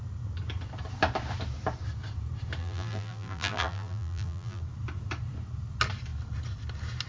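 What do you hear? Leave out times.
Light, irregular clicks and taps from a 1/24 scale diecast model truck being handled, over a steady low hum.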